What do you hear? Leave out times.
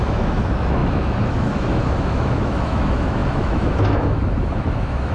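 Caterpillar IT28F loader's diesel engine revving and working as the machine pulls away, over a steady low engine rumble.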